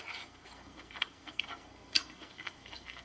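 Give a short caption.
Close-miked chewing of soft king crab and lobster meat in Alfredo sauce.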